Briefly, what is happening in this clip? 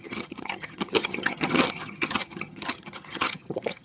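Strawberry tanghulu being bitten and chewed: the hard candied-sugar shell cracks and crunches between the teeth in many sharp, irregular crackles, along with chewing of the fruit.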